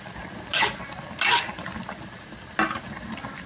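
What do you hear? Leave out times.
A ladle knocking against a metal wok while noodles are stirred in broth.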